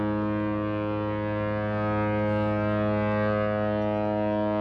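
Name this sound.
ship horn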